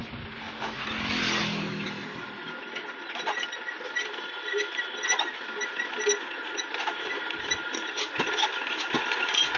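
Old stationary diesel engine with a heavy flywheel being hand-cranked for a cold start: a run of mechanical clicks and knocks over a faint hum, coming faster and louder near the end as the engine begins to fire.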